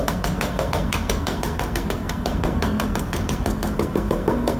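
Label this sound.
paintbrush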